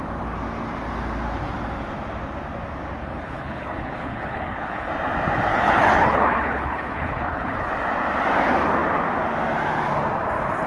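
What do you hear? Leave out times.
City road traffic: cars, vans and trucks going by one after another, each passing as a swell of tyre and engine noise that rises and fades, over a low engine hum that lasts through the first two-thirds.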